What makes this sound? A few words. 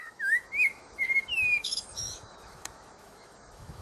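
bird chirps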